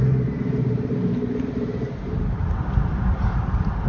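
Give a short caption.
Ford GT's supercharged 5.4-litre V8 running steadily at low revs just after startup.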